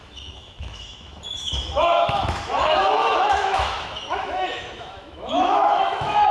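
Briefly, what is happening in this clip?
Volleyball rally in a sports hall.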